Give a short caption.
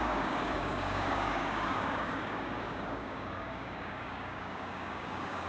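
Road traffic.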